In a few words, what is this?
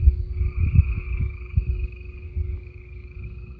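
frogs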